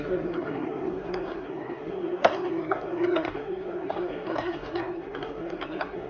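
Computer keyboard keystrokes: scattered, irregular clicks as code is typed, over a steady low hum.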